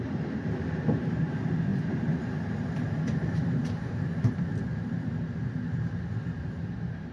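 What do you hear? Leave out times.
Passenger train running on the rails, heard from the rear of the train: a steady low rumble of wheels with occasional sharp clicks over rail joints and points.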